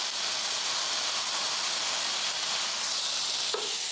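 Meat-filled flatbread sandwiches sizzling in the meat's fat on an electric contact grill, a steady hiss as the bread crisps in the fat, with a small click near the end.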